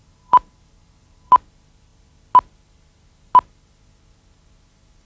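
Film countdown leader beeping: four short, identical beeps, one each second, which stop a little over three seconds in.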